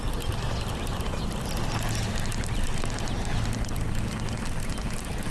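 Fishing reel being cranked on a steady retrieve: soft, scattered light ticks over quiet open-water ambience.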